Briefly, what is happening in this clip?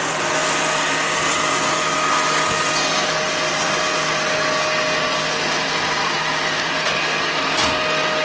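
Beko RS 2121 robot vacuum running: the steady whir of its suction fan and brushes.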